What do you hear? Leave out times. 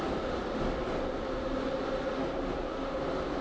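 Metro train running between stations, heard from inside the carriage: a steady rumble of wheels and running gear with a steady whine.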